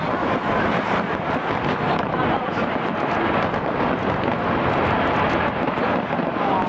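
Aerial fireworks display: a dense, unbroken barrage of bangs and crackles from shells bursting in quick succession.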